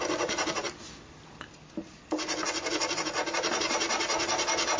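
A coin scratching the latex coating off the bonus spots of a scratch-off lottery ticket in rapid back-and-forth strokes. It pauses for about a second, then starts again.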